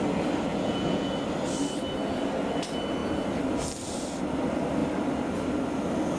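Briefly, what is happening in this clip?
Electric train running on rails.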